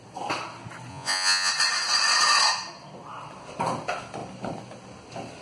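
A metal spoon stirring a thick cream filling in a plastic tub. It scrapes against the tub, loudest for about a second and a half near the middle, with a few light clicks and knocks later.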